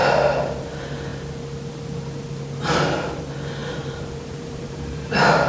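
A person breathing out hard three times, about two and a half seconds apart, in time with overhead presses of a resistance band, over a faint steady hum.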